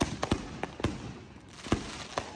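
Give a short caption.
Ground-launched consumer fireworks firing in a rapid run of bangs and crackles.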